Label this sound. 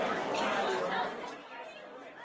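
chatter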